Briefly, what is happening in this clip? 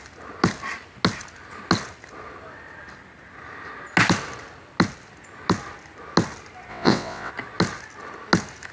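Small hatchet chopping a wooden stick lying on the ground.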